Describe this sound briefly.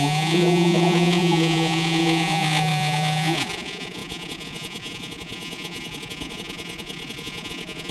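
Two-stroke chainsaw cutting into the trunk of a lodgepole pine during felling. It starts suddenly, revs and falls back.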